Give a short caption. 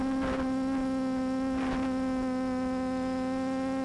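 Reptile 500 quadcopter's motors and propellers humming at a steady pitch, heard from the camera on board.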